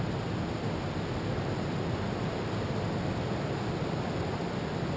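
Steady rush of ocean surf breaking on a beach, mixed with wind on the microphone, heaviest in the low end and even in loudness throughout.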